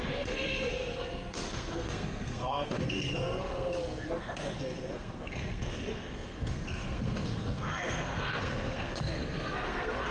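Badminton rackets striking the shuttlecock in sharp, echoing smacks every few seconds, with sneakers squeaking in short sweeps on the hall's sports floor as players move.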